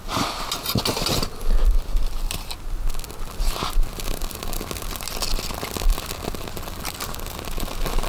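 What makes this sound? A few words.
rain; match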